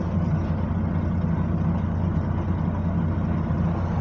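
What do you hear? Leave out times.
Steady engine drone and road noise from inside a moving bus, with a steady whine running through it.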